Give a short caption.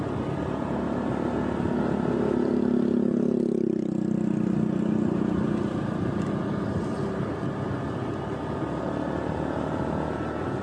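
Minerva GTR 150 automatic motorcycle's engine running steadily on the move, under wind and road noise.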